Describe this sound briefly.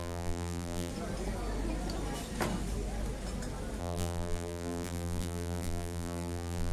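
Sliced steak sizzling on a heated serving plate as hot beef stock is poured over it from a saucepan.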